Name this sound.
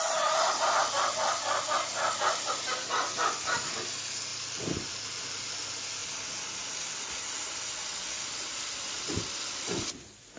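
spray foam can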